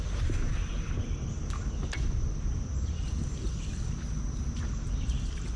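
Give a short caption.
Outdoor ambience: a steady high insect drone over a low rumble, with a few sharp clicks.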